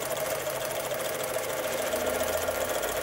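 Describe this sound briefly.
Sailrite UltraFeed walking-foot sewing machine, run by a Workhorse servo motor, stitching a hem through HDPE shade cloth at a steady speed.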